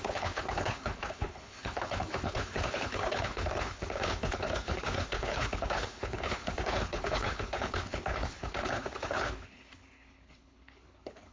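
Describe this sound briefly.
Hand-crank spiralizer cutting a zucchini into noodles: a fast, dense crunching and clicking as the crank is turned and the blade shaves the zucchini.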